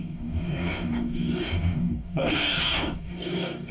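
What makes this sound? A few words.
breathing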